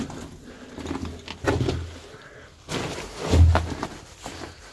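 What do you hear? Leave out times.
Footsteps crunching and clattering over loose rocks.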